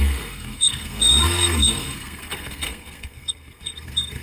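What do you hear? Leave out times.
Knocks and low bumps of the camera being handled and fixed on the car.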